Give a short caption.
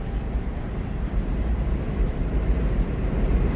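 Low rumble of a passing elevated subway train that builds steadily louder.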